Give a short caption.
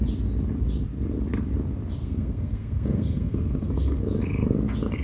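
Domestic tabby cat purring steadily with her kittens, a continuous low rumble, with faint scattered soft clicks above it.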